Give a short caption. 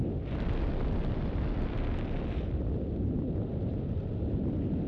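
Wind buffeting a helmet camera's microphone during a parachute canopy descent: a heavy, rumbling rush of air.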